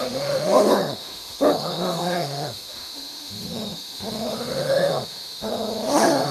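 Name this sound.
dog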